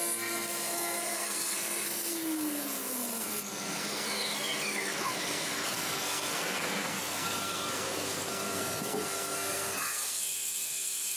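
CNC router running over the steady rush of its vacuum hold-down table and dust extraction; the spindle's whine drops in pitch as it spins down, a falling whistle sliding from high to low about three and a half seconds in. About nine and a half seconds in, the deeper part of the rushing noise cuts off, leaving a hiss.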